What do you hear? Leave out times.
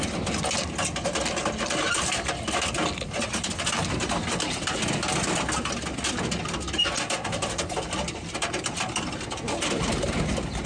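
Rock pigeons cooing in a loft, low and repeated, mixed with many small sharp clicks and knocks.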